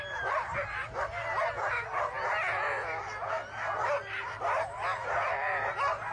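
A harnessed sled dog team barking, yipping and whining together in a continuous chorus, many dogs at once: the excited clamour of a team eager to run while held at the start line.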